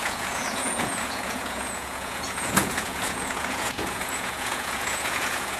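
Rain falling on a greenhouse roof: a steady hiss of drops on the panels, with a louder single tap a little under three seconds in.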